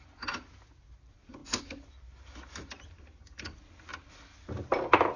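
Metal chuck key clicking and knocking in a four-jaw lathe chuck as the jaws are loosened, a few separate sharp clicks, then a louder scraping rub near the end as the wooden bangle is slid off the jaws.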